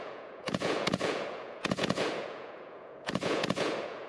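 AR-style 5.56 rifle firing M855 green-tip rounds: about seven shots in quick groups, two pairs and then a triple, each shot trailing off in a long echo.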